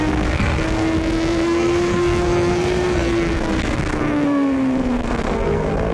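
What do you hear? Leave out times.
BMW S1000RR sport bike's inline-four engine running hard at high revs on the move.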